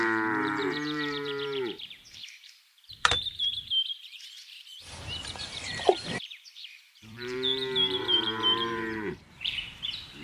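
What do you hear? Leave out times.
Cows mooing.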